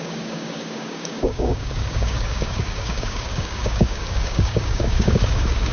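Shallow, rocky brook running over stones. About one and a half seconds in, the water comes closer and louder, joined by a low handling rumble from the carried camera and several knocks and splashes of boots stepping on wet stones in the stream.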